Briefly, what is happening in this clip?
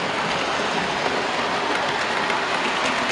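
Model railway train running along the track.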